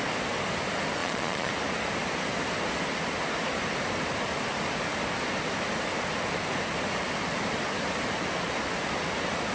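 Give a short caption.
Mountain stream rushing over boulders and small rapids: a steady, unbroken sound of running water.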